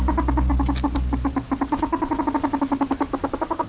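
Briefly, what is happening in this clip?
Ferret dooking.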